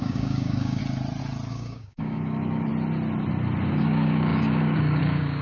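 Motorcycle engine running steadily at a distance as the bike rides along a dirt track. The sound breaks off at an edit about one and a half seconds in, resumes, swells between three and a half and four and a half seconds in, then fades away.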